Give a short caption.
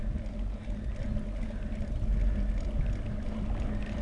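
Wind rushing over the microphone of a camera riding on a mountain bike down a dirt singletrack, with tyre and trail noise and the bike rattling over the rough ground.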